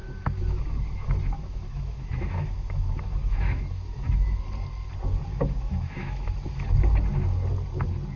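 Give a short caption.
Steady low rumble of a boat at sea: wind on the microphone over the 250 hp outboard running and water washing at the stern.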